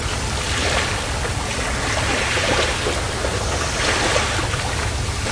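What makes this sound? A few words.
waves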